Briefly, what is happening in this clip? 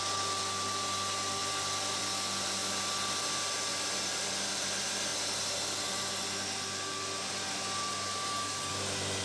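Electric pulverizer mill running under load and grinding feed poured into its hopper: a steady high whine over a dense, even grinding noise.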